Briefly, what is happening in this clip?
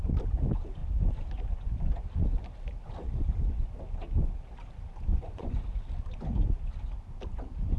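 Wind buffeting the microphone in irregular gusts, with water slapping against the hull of an anchored boat.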